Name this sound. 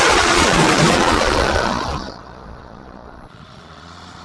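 jet airliner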